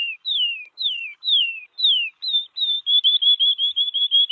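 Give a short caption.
A recorded canary singing: long, rapid trills of short chirping notes.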